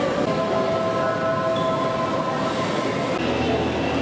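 A loud, steady, machine-like noise of rumble and hiss, with a few held whining tones running through it.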